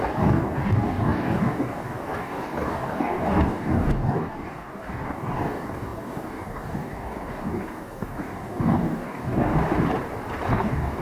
waves lapping at Portland Bill, Dorset, UK - waves lapping at Portland Bill
South West England, England, United Kingdom, 18 May